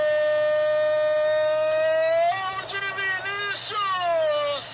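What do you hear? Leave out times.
Football TV commentator's drawn-out goal cry.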